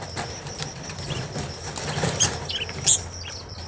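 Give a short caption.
Pigeons flapping their wings in a wire cage, with several sharp claps. After a cut, pigeons cooing, in low rolling calls repeated a few times.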